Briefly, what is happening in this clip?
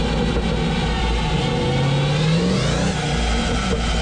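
Jaguar S-Type R's supercharged 4.2-litre V8 under load on a rolling-road dyno.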